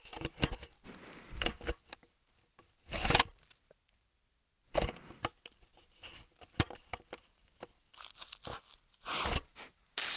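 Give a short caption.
Eurasian brown bear rubbing its fur against the camera housing at close range. Irregular scraping and rustling comes in bursts, with several sharp knocks as the bear pushes and bumps the camera.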